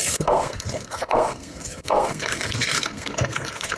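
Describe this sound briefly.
Thin plastic food bags crinkling and rustling as they are handled.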